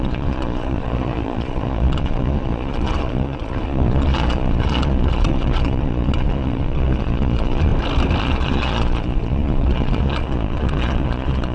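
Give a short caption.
Wind buffeting an action camera's microphone as a mountain bike rides down a rocky trail, with frequent rattles and knocks from the bike over the rough ground.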